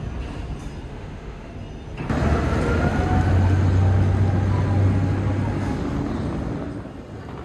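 A large engine running close by, with a low hum. It starts abruptly about one and a half seconds in and fades away near the end.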